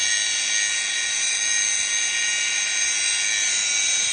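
Milwaukee angle grinder running at a steady speed with a high, multi-toned whine as its disc grinds into the 188 mm differential housing, clearancing a spot for the mounting nut. The grinder stops right at the end.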